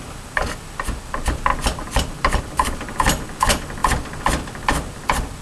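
Kitchen knife chopping onion on a wooden cutting board, in quick even strokes about three to four a second.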